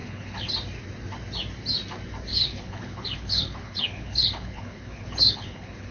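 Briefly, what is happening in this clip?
Sharpie fine-point marker squeaking against an inflated balloon as letters are inked in.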